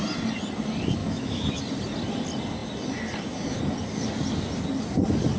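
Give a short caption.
Distant train running past, a low steady rumble.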